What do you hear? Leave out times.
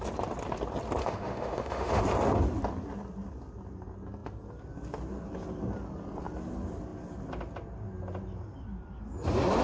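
Nissan Leaf electric drive motor in a converted Mitsubishi L200 pickup whining, its pitch rising and falling in repeated arcs as the truck speeds up and slows.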